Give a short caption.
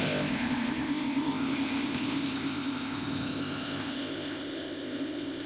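Mega truck engine revved hard and held at high revs for long stretches under load in a tug-of-war pull.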